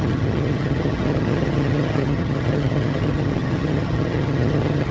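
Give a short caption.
Tecnam P92 Echo Super's Rotax 912 flat-four engine and propeller running at a steady, constant power setting: an even drone with a strong low hum that does not change in pitch or loudness.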